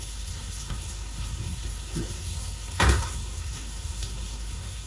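Seasoning bottles being handled at a kitchen counter: a few light clicks over a low steady hum, and one short, loud clunk about three seconds in.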